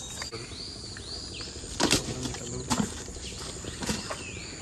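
A bird calling a quick series of repeated arched, high notes, about three a second, once near the start and again near the end, over jungle ambience. A few sharp knocks come in the middle.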